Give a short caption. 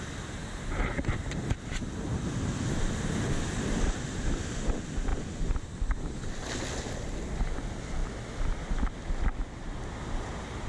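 Surf washing in on a sandy beach, with gusts of wind buffeting the microphone.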